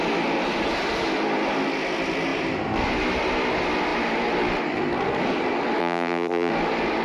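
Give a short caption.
Two motorcycles running continuously as they ride around the vertical wall of a wall-of-death drum, their engine notes overlapping and wavering slightly as they circle.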